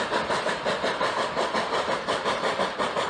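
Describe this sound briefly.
Distant K-28 2-8-2 steam locomotive pulling a passenger train, its exhaust chuffing in a quick, even rhythm that grows a little fainter as the train moves away.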